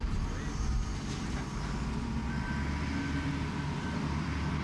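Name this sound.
outdoor ambience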